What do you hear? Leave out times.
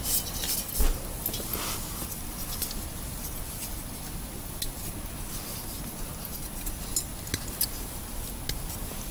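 Hands unpacking a camping cook kit.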